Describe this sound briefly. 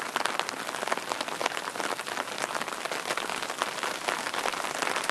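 Steady rain falling, a dense patter of many small drops that goes on evenly throughout.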